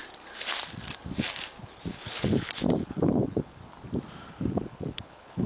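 Footsteps through dry leaf litter and undergrowth, with leaves and twigs brushing past, in an irregular run of crunches.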